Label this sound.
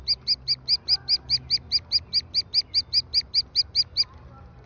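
woodpecker chick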